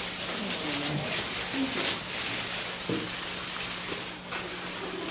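Tin foil crinkling now and then as it is crumpled and shaped by hand, over a steady hiss and faint murmured voices.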